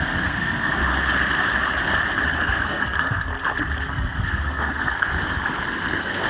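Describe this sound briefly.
Steady rush of rain falling on a flooded street, with floodwater swirling and gurgling down a storm drain, and wind gusting on the microphone.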